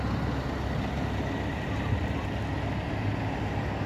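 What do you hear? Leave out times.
Scania T-cab truck's V8 diesel engine running steadily at low revs as the tractor unit pulls its trailer slowly past.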